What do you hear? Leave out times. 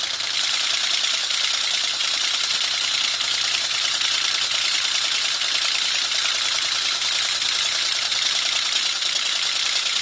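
Teletype ASR 33 printing received text at 110 baud: a steady, rapid mechanical clatter of the print mechanism, with a low hum underneath. Its receive section is now working, with the carriage return completing properly.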